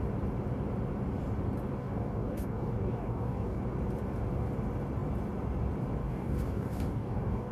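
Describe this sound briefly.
Steady cabin noise of a Boeing 757-200 in descent, heard inside the passenger cabin: a constant low rush of engine and airflow noise with a faint hum beneath it.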